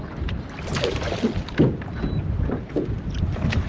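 Water splashing and lapping around a small aluminum boat as a hooked bass thrashes at the surface beside it, with scattered clicks and knocks, the loudest splashy spell about a second in.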